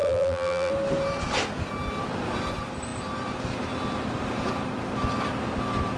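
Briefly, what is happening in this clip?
1993 Orion V transit bus's Detroit Diesel 6V92 two-stroke diesel engine running under way, heard from on board.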